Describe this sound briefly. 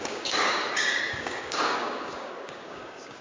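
A squash rally on a glass court.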